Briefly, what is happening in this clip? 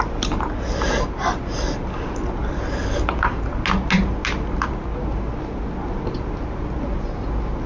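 Close-up chewing and wet mouth sounds of someone eating rice and curry by hand.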